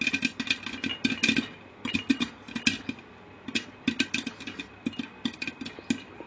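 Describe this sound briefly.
Popcorn kernels popping inside a closed aluminium pressure cooker.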